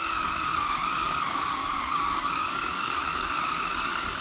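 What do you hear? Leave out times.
Cordless electric pole saw running and cutting, a steady motor whine.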